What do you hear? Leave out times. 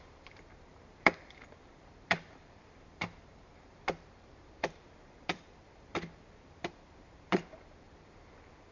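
Small axe chopping into a log to hew it into a beam.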